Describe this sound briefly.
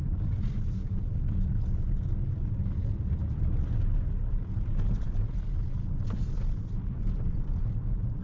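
In-cabin noise of a Jetour X70 SUV driving slowly: a steady low rumble of the engine and tyres.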